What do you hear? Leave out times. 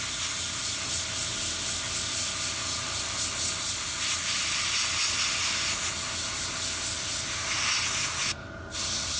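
Gravity-feed airbrush spraying with a steady hiss, misting paint close in onto a model's panels.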